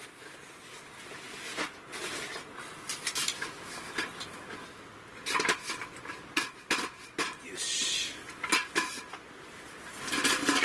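Folding camp table with metal legs and a slatted top being unfolded and set up: scattered sharp clicks and clacks as the legs and frame lock and knock, with a short rustle about two-thirds of the way in.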